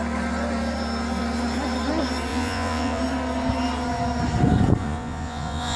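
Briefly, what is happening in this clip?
Radio-controlled model racing boat engine running at high revs on the water, a steady high-pitched whine whose pitch drifts up and down as it runs.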